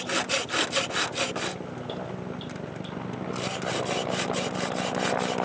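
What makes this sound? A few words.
hand saw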